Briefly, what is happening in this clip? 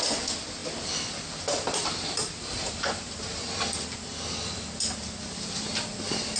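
Irregular light clicks and taps, about a dozen spread unevenly through the stretch, over a faint steady hum: footsteps and handling noise from people walking through a house with a hand-held camera.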